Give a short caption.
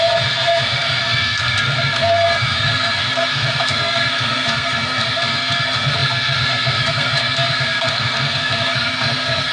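3D printer running: a steady machine sound of several held whining tones over an even hum, with a few faint clicks.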